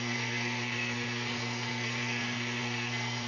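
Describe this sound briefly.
Atlas lathe running at speed with a steady hum while a cutoff tool takes a light finishing pass on a quarter-inch brass rod.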